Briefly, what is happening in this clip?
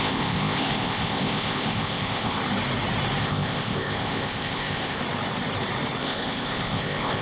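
Bell 407 helicopter's Rolls-Royce 250 turboshaft running on the ground with its main and tail rotors turning: a steady, loud rotor and engine noise with a high turbine whine.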